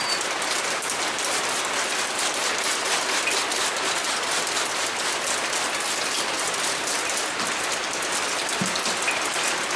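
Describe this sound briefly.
Rain pattering steadily, an even hiss full of fine scattered ticks.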